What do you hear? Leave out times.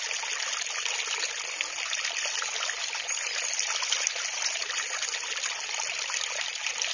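Shallow rocky stream trickling and babbling over and between stones, a steady close-up rush of water that is bright and hissy, with little low rumble.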